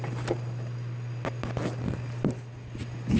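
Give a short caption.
Kitchen handling sounds.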